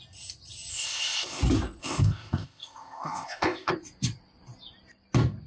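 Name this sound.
cordless drill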